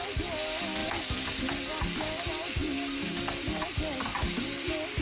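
Minced meat and onions sizzling in a nonstick frying pan while a wooden spatula stirs and scrapes through them. Irregular knocks, a few each second, come from the spatula against the pan.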